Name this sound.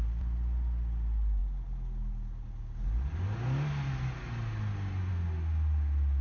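car engine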